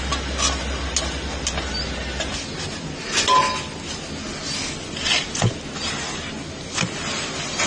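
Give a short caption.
Scattered light knocks and taps, about six in all.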